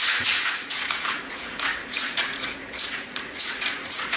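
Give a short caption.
Aerosol spray paint can hissing as red paint is sprayed onto poster board, mostly in quick short bursts.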